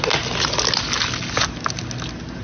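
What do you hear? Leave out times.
Green slime being squeezed, stretched and folded by hand.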